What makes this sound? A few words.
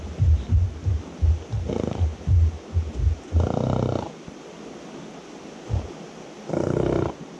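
horse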